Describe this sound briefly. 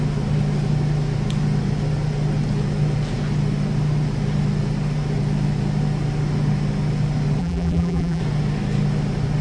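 Room tone of a large hall: a steady low hum, with a few faint clicks.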